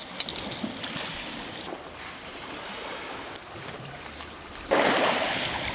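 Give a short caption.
Small waves washing on a beach.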